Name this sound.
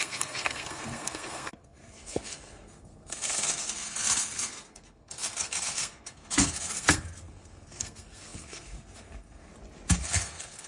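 food preparation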